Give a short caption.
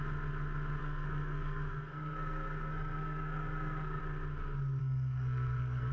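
Powered parachute's engine and propeller droning in flight.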